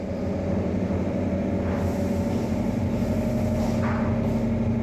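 A steady mechanical hum with a constant low tone and a fainter higher tone.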